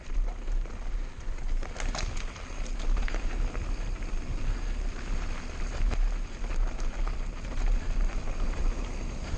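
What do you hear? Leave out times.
Mountain bike riding fast down a dirt trail: wind buffeting the bike-mounted camera's microphone over the rolling noise of knobby tyres on dirt and loose gravel, with scattered clicks and rattles from the bike.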